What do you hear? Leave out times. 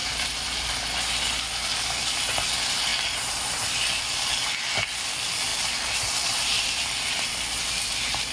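Chopped chicken liver and gizzards frying in oil in a pan: a steady sizzle that grows gradually louder, stirred with a spatula, with a few light clicks.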